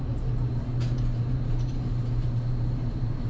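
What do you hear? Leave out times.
Inside an electric express train car drawing to a stop and standing at a station platform: a steady low hum of the car's running equipment.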